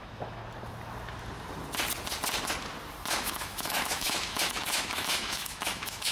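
A 40-piece string of Weco Lady Cracker firecrackers going off, a fast irregular chatter of small bangs starting about one and a half seconds in and running for about five seconds.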